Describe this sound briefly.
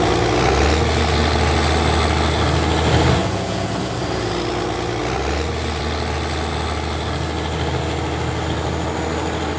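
Case IH 2188 combine harvester's six-cylinder diesel engine running steadily.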